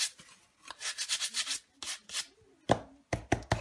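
Brown paper rubbed in quick strokes over dried, textured paint to sand it smooth, followed by a few knocks near the end.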